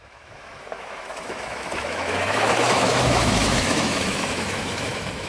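Hyundai Tucson SUV pulling away and driving past at close range on a gravel track, its engine hum and the crunch of its tyres on the gravel growing louder to a peak about three seconds in, then fading as it drives off.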